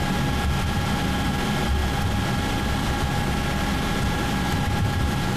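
Steady background noise: a low rumble and even hiss with a faint, constant high whine, unchanging throughout.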